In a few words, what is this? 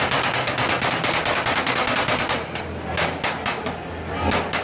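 kottu chopping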